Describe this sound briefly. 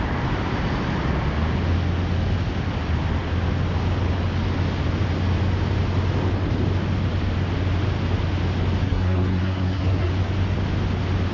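A road vehicle on the move: steady engine and road noise.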